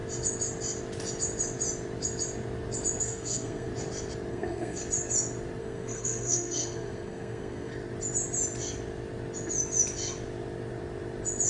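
Blue tit nestlings inside the nest box giving high-pitched begging chirps in quick clusters of half a second or so, with short pauses between them, over a steady low hum.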